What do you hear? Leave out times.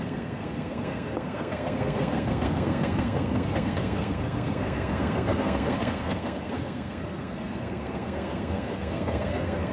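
Freight train of autorack and covered hopper cars rolling past: steady rumble of steel wheels on the rails with clickety-clack over the rail joints, swelling and dipping as the cars go by.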